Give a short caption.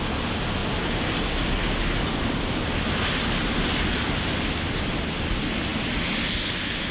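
Heavy rain pouring down steadily on pavement and parked cars, with a low rumble coming and going underneath.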